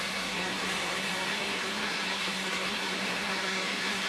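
HP 3561A dynamic signal analyzer running just after power-on: a steady cooling-fan rush with a constant hum and several faint, steady high tones.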